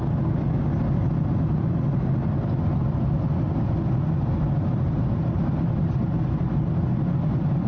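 Steady low drone of a jet airliner in cruise flight, engine and airflow noise heard inside the cabin.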